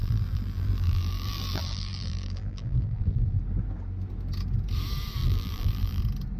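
Mechanical ratcheting of a fishing reel being worked, over a steady low rumble.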